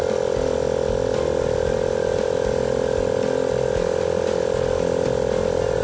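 Portable piston air compressor (car tyre inflator) running steadily, its motor and piston making a loud, fast, even chugging buzz as it pumps up a car tyre.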